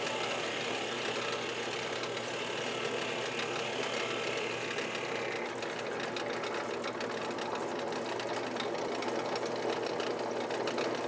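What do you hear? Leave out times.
Benchtop drill press running steadily, its bit boring a hole into a wooden rocker, with a bright cutting noise that comes and goes.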